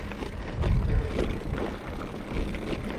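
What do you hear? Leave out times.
Trek Fuel EX 5 full-suspension mountain bike ridden along a dirt trail: tyres rolling over dirt and rock under a steady low rumble, with the bike rattling and knocking irregularly over bumps.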